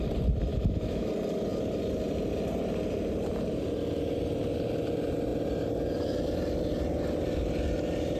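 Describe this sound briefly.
Traxxas TRX-4 RC crawler's Hobbywing Fusion Pro brushless motor and drivetrain running as the truck drives over gravel.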